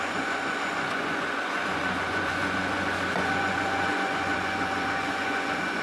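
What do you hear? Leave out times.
Toyota Hilux 2.8-litre turbo diesel idling steadily, heard from inside the cab while the automatic is shifted slowly through the gears to circulate freshly filled transmission fluid; the low hum changes a few times as gears engage. A few light clicks.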